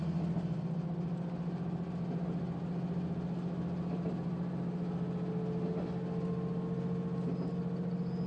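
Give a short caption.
KiHa 185 series diesel railcar running at speed, heard from inside.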